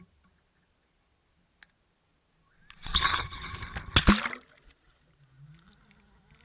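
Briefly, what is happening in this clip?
Scrapes and light knocks of a Water Wolf underwater camera's housing as it is handled and swung at the water's edge.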